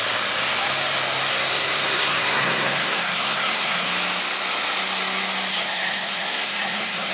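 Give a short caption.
Turbocharged diesel Pro Farm pulling tractors running flat out against a weight-transfer sled.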